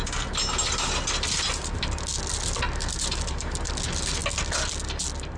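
Steel tow chain clinking and rattling as it is worked around a truck's axle and frame. Many irregular sharp clicks over a steady low rumble.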